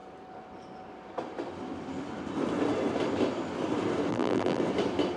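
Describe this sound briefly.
Japanese level-crossing alarm ringing steadily while a two-car 103 series electric train approaches, its wheels clacking over the rail joints.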